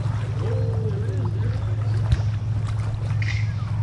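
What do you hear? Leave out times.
Lakeside ambience: small waves lapping on the water, with a steady low hum underneath and a few faint, short distant calls.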